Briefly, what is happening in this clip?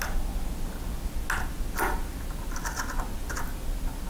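Small metal screws clicking and clinking against a metal clamping hub and bracket as they are fitted and screwed in by hand. Faint, scattered clicks at irregular times.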